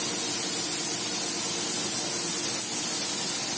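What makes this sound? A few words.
water spray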